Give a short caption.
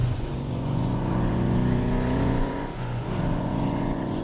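1971 Triumph Trophy TR6C's 650 cc parallel twin accelerating hard as the bike pulls away.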